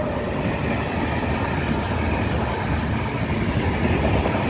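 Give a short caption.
Freight train of open-top wagons passing close by at speed.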